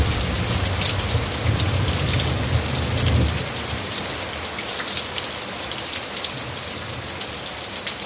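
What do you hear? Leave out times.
Rain falling.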